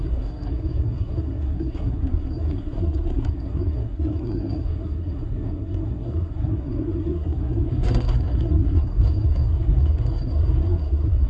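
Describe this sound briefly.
Riding noise of a bicycle on the road.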